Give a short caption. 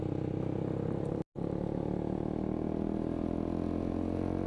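Honda CBR150R's single-cylinder engine heard from the rider's seat while riding. Its pitch rises and falls several times as the bike speeds up and eases off.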